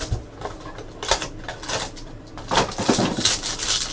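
Crinkling plastic wrapper and clicking handling noise as a sealed trading-card pack is pulled from its box and torn open, with the rustle loudest in the second half.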